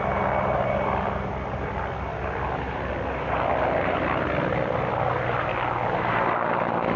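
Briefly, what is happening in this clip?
Mi-24 helicopter's twin turboshaft engines and rotor running in flight.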